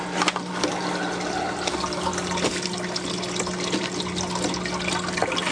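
Water splashing and trickling as it circulates through a recirculating deep water culture hydroponic system, over a steady low hum from a running pump.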